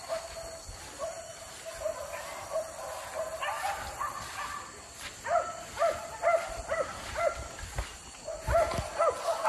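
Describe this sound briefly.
Hunting dogs barking in repeated runs of quick, high yelping barks, with short lulls in between.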